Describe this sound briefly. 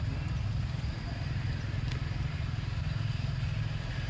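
Steady low rumble that runs unbroken throughout, with a faint, steady high-pitched drone above it and a few faint ticks.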